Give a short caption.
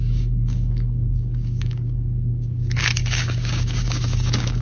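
Paper trading cards scraping and sliding against one another as a stack is handled and flipped through.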